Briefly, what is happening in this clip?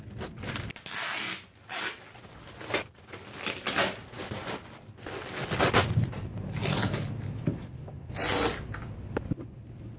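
Plastic wrapping bag rustling and crinkling in repeated bursts as it is pulled off a foam-wrapped turntable plinth.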